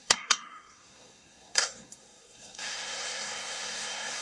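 A metal spatula strikes a kadai twice in quick succession, each hit ringing briefly, then clanks once more, softly. Then a steady hiss starts abruptly: curry gravy boiling hard in the kadai.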